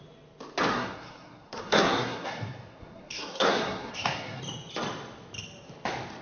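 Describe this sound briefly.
Squash rally.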